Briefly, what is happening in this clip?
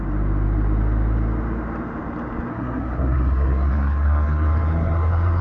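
Stock exhaust of a Hyundai i20 Elite's 1.2-litre four-cylinder petrol engine while driving.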